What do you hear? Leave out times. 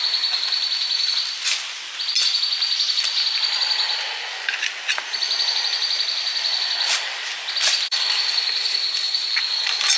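Outdoor forest ambience that starts abruptly a moment in.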